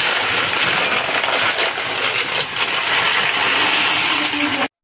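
Minced meat sizzling and crackling as it fries in a pan on a gas stove, with dry fideo noodles poured into a pot near the end. Just before the end the sound drops out and a loud, steady censor beep cuts in.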